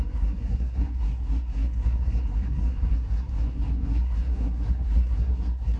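Truck engine running at low revs with a deep, steady rumble.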